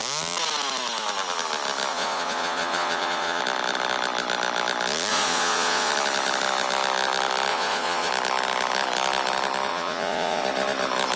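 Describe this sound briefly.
Homelite Super EZ Automatic two-stroke chainsaw running, its engine revved up and dropping back again and again.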